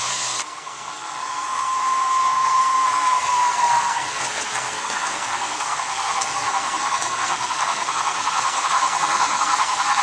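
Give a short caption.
Steam locomotive whistle blowing several long, drawn-out blasts, the pitch sagging as some blasts end, over a steady hiss of steam.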